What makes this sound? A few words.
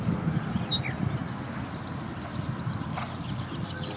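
horse hooves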